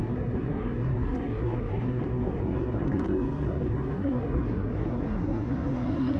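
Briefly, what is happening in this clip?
Steady road and engine noise inside a moving car's cabin: a constant low rumble of tyres and engine at cruising speed on an open highway.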